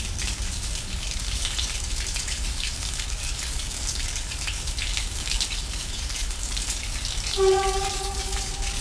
The river Alzette was covered in the 1910s in order to create a new city center on top of it. 100m west the river comes out from the underground, flowing in a concrete canal. Water inflow from a nearby pond.
(Sony PCM D50, Primo EM272)